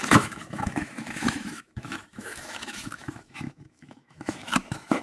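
Cardboard box and packing being opened and handled, with irregular scraping and rustling as a mini helmet in its plastic case is pulled out.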